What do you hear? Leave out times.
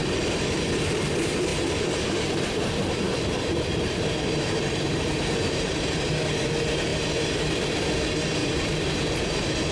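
Freight train of open-top coal hopper cars rolling past close by at a steady speed: steel wheels rumbling and rattling on the rails, loud and unbroken.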